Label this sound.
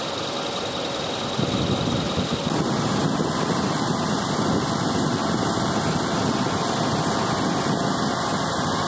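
tractor engine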